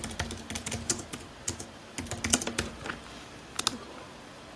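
Typing on a computer keyboard: a quick run of key clicks for about three seconds, then a mouse click a little before four seconds in.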